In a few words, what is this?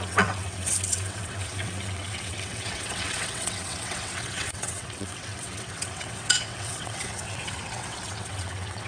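frying food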